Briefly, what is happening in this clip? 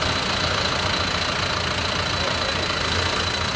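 A John Deere 6MC tractor's diesel engine runs steadily as it moves slowly with a rake mounted behind it. A thin, steady high whine sits over the engine sound.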